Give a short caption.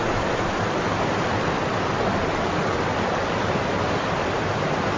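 Waterfall.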